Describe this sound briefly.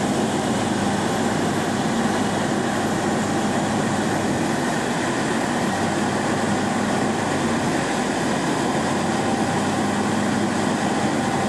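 Cockpit noise of a Roland Z602 light aircraft landing: a steady engine and propeller drone mixed with airflow noise.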